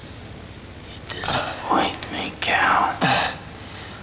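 A man's strained, breathy gasps and short croaking vocal sounds as he is choked by the throat, starting about a second in and coming in several short pushes.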